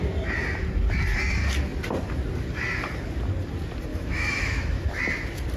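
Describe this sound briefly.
Crows cawing.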